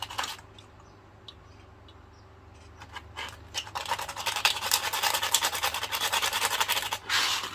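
Coarse sandpaper rubbing over a small metal contact from a circuit breaker in quick back-and-forth scraping strokes. There is a short bit of scratching at the start, and the sanding runs hardest from about three and a half to seven and a half seconds in. The contact is being scoured clean of burn marks that made the breaker connect unreliably.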